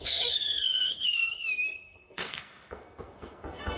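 A whistling firework screaming on one high note that slides slowly down for about two seconds, then a single sharp bang.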